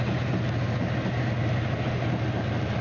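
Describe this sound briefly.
A long diesel-hauled passenger train's carriages rolling steadily past on the rails as it departs.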